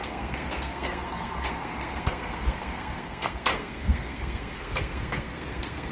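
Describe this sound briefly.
Steady rain with irregular sharp ticks scattered through it, and low wind rumble on the microphone from the gusty storm front.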